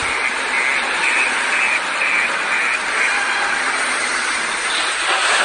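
Wheel loader's diesel engine running hard as it lifts and dumps a bucket of coal into a rail wagon: a steady rushing roar with little bass. A string of short high beeps repeats about twice a second through the first half.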